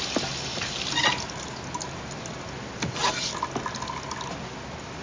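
Kitchen ambience at a stainless-steel sink: water dripping, with scattered light clicks and a few short clinks over a steady low hum.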